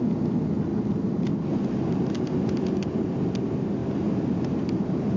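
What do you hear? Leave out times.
Steady airliner cabin noise from inside the plane on its approach to land: a constant low rumble of engines and airflow, with a few faint clicks.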